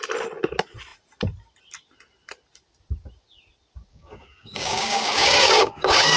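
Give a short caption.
Cordless drill driving screws into rough-cut lumber stair treads.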